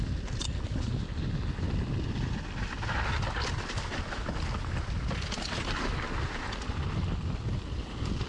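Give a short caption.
Wind rumbling on the microphone and mountain-bike tyres on a dirt trail during a fast descent, with scattered knocks and rattles from the bike over rough ground.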